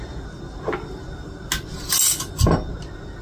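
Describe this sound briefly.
Scattered clinks and taps of a metal measuring spoon against a small glass spice jar as dried oregano is spooned out.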